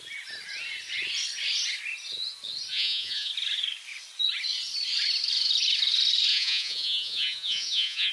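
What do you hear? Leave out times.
Small songbirds chirping and twittering continuously: rapid high notes, many calls overlapping.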